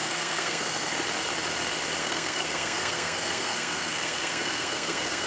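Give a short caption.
Electric blender puréeing lemons with sugar.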